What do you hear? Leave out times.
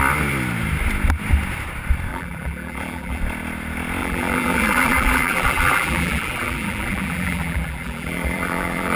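Motocross bike engine revving up and down again and again as it accelerates, shifts and shuts off between jumps and turns, with a few sharp knocks, heard from the rider's helmet.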